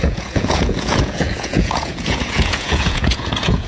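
Footsteps on an asphalt-shingle roof: a run of irregular soft thuds and scuffs.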